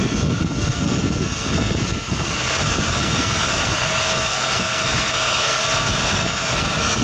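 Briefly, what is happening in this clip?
International DT466 7.6 L inline-six diesel engine of a bucket truck idling steadily.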